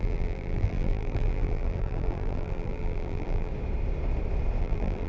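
Zontes 350E scooter under way and gaining speed: steady wind rush over the helmet microphone with the drone of its single-cylinder engine and road noise beneath, and a faint steady whine.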